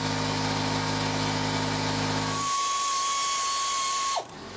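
Electric power tool motor running steadily with a low hum. About halfway through it changes to a higher, hissier whine with a steady tone, which drops in pitch and cuts off near the end.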